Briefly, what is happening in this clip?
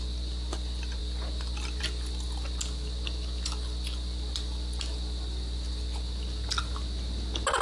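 Steady high-pitched drone of crickets at night, under soft chewing and small clicks of eating.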